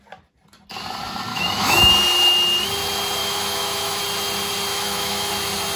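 Cordless drill driving a self-drilling screw into a stripped metal screw head to drill it out. The motor starts about half a second in with a steady whine that is loudest just after it starts and steps up slightly in pitch twice.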